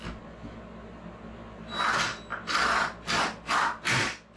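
Cordless drill boring a hole through a cedar wall. After a quieter opening stretch, about two seconds in it runs in a string of short bursts, two or three a second.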